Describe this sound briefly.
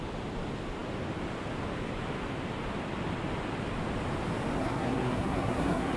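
Ocean surf washing on a beach.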